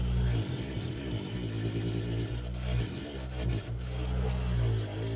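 Angle grinder running steadily with a reciprocating chisel attachment, the chisel shaving curls of wood from a wooden block.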